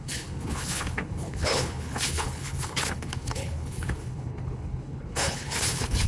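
Paper leaflets rustling and flapping as they are unfolded and handled, with scattered light rustles and clicks over a low steady hum.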